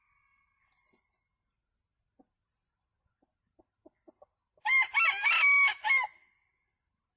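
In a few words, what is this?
rooster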